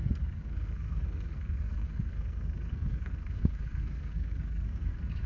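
Wind buffeting the microphone with a steady, fluttering low rumble, broken by a few short low thumps.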